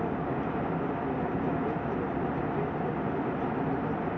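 Steady engine and airflow noise inside the cabin of an Airbus A320 in flight: a constant, unchanging hiss and drone.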